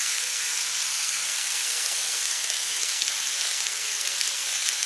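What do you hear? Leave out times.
N-scale model electric train running on sectional track.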